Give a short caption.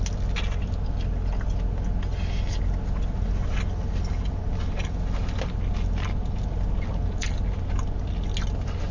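Close-up chewing of a crispy birria taco: wet mouth clicks and soft crunches.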